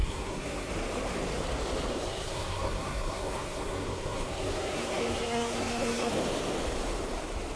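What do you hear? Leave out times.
Ocean surf breaking and washing up a sand beach.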